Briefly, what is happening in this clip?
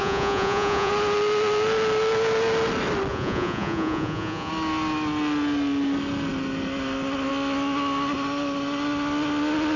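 BMW S1000RR superbike's inline-four engine at race pace, heard onboard.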